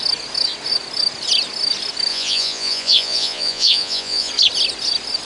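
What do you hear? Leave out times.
Outdoor insect ambience: a steady, high, pulsing trill throughout, with frequent short sharp chirps over it.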